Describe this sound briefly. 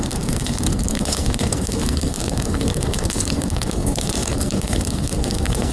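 Wood fire of burning logs crackling, with frequent irregular sharp pops and snaps over a low, steady rush of flame.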